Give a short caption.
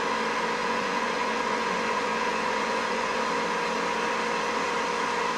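Metal lathe running at speed with a steady whine, spinning an annealed copper tube against a former to flare it into a horn bell.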